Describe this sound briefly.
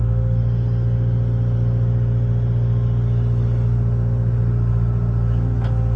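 Diesel engine of a tracked hydraulic excavator running steadily.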